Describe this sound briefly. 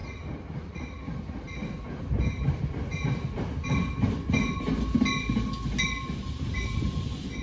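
NJ Transit local train of Comet coaches pulling into the station and rolling past close by.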